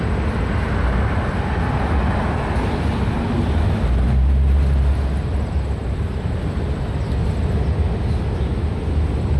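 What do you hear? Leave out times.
Outdoor background noise: a steady low rumble.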